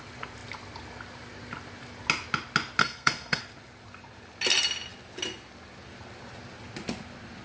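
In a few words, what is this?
cooking pot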